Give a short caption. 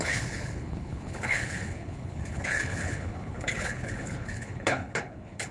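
Chestnuts and small black pebbles stir-fried in a large wok with a metal spatula.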